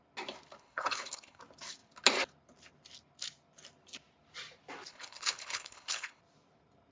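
A spoon stirring sliced vegetables on parchment paper in a metal sheet pan, rustling and scraping in short strokes about two a second. Near the end, a denser run of parchment paper crinkling as it is gripped and lifted.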